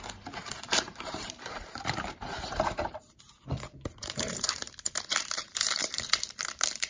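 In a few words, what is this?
foil wrapper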